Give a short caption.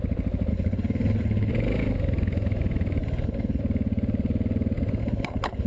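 Suzuki DR650's single-cylinder four-stroke engine running while being ridden, its pitch repeatedly rising and falling as the throttle is opened and closed.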